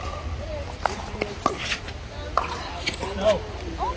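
Pickleball rally: paddles hitting a plastic ball in four sharp pops about a second apart, the loudest about a second in, with fainter pops in the background.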